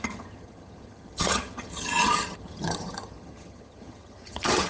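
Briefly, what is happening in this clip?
Chef's knife cutting on a wooden cutting board: a few separate strokes through sliced red chilies.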